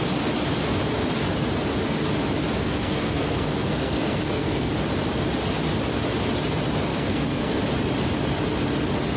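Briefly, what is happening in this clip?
Steam locomotive R707 blowing off steam from its safety valves: a loud, steady hiss that holds without a break.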